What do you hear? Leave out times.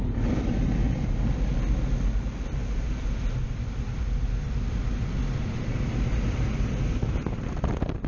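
Automatic car wash equipment running around the vehicle, heard from inside the cabin: a loud, steady rushing of water sprays and air dryers.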